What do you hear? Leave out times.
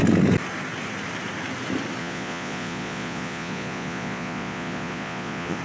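A jet aircraft passing overhead.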